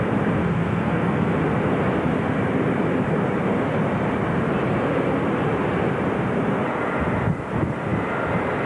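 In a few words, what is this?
jet airliner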